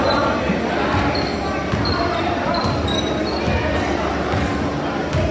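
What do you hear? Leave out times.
Basketball being dribbled on a hardwood gym floor, a string of bounces over steady spectator chatter in an echoing gym.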